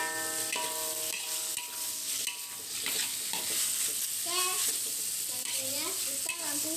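Metal spatula stirring and scraping fried tempeh cubes around a hot wok, with the food sizzling as it fries in sweet soy sauce. Knocks of the spatula set the wok ringing briefly about half a second in.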